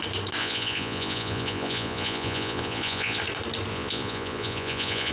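Hot oil sizzling in a steel pan as curry leaves fry with mustard seeds, urad dal, cumin and fennel in a South Indian tempering. A steady hiss is broken by scattered pops and crackles.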